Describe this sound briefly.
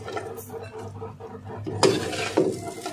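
Metal spoon scraping fried jengkol in sambal out of a wok into a ceramic bowl.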